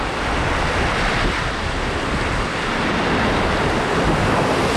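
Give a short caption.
Steady rush of river water around a raft, with wind buffeting the microphone.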